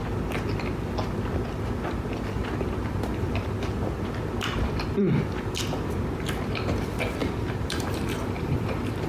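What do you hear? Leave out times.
Close-up chewing and biting of food.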